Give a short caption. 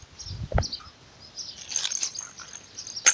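Soft bumps and rustling close to the microphone as a fluffy cat brushes against the phone.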